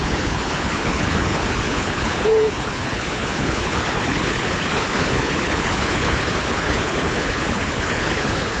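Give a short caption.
Elk Falls waterfall: a steady, loud rush of falling water.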